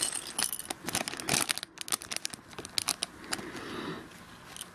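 Thin clear plastic bags crinkling in the hands as they are opened, with scattered small clicks as plastic minifigure pieces are tipped out and handled. The crinkling is densest in the first two seconds and thins out after.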